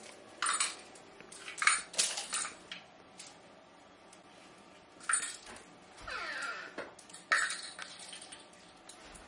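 A fishing rattle reel being handled and set against a wall: a scattered series of short metallic clicks and clinks, with a brief rattling, ringing stretch about six and a half seconds in.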